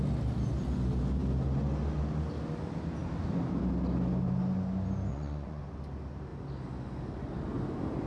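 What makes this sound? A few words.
vehicle engine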